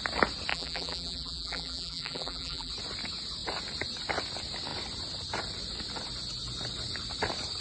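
A steady, high-pitched chorus of insects in summer woodland, with irregular soft crackles of footsteps on the forest floor.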